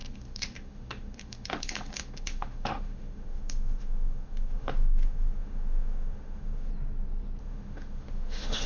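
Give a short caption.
A cooked crab's shell being cracked and pulled apart by hand: sporadic crunches and sharp cracks of shell.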